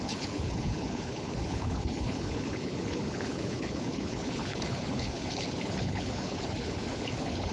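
Boiling geothermal mud pots and steam vents, a steady noisy rumble with a few faint pops, mixed with wind on the microphone.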